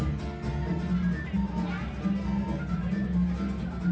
Classroom, Cluj-Napoca, Romania - (-196) Folk performance
Recording from a street-level window of a performance or rehearsal in a classroom at basement level.
Cluj, România, 31 May